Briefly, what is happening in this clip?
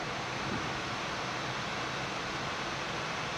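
Steady rushing hiss of airflow and engine noise inside a Boeing 787-9 flight deck on final approach.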